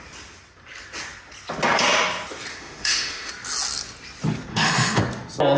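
Metallic clanks, scrapes and rattles of a hand tool worked against a motorcycle frame and its lift, with a sharp knock about two and a half seconds in.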